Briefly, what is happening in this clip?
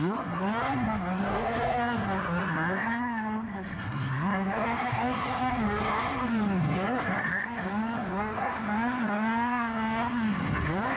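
Sport bike engine revving up and down over and over as the bike spins donuts, with the rear tyre skidding on the pavement.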